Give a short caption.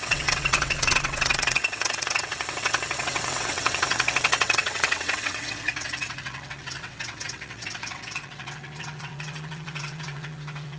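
Toyota Celica engine idling with a loud, rapid knocking rattle over its steady hum.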